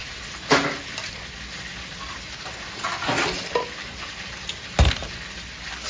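Scattered clinks and knocks of kitchen utensils and dishes, with a heavier low thump about four and a half seconds in.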